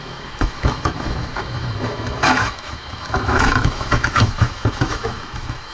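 Cardboard box being opened by hand: a string of knocks, taps and rustles as the sealed top flaps are pulled up, the loudest about two-thirds of the way through.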